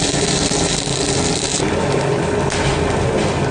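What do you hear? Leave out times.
Chopped coconut, curry leaves, dried red chillies and lentils sizzling as they roast in oil in a pan, with a few sharp clicks.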